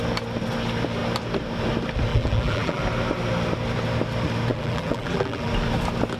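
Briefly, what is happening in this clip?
Hand-pump vacuum goat milker at work: milk and air sputtering through clear tubing into a glass mason jar, with many small clicks and a steady low hum.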